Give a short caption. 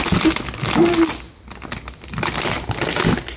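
Crinkling of a metallized foil bag shaken and crumpled in a baby's hands, in irregular crackly bursts.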